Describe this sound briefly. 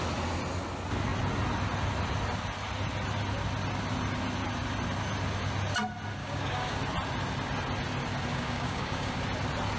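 Fire trucks' diesel engines running as the rigs pull away through city streets, with traffic noise throughout.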